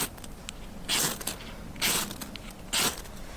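A ferro rod (firesteel) struck repeatedly with a steel scraper to throw sparks onto tinder: about five sharp rasping scrapes, roughly a second apart.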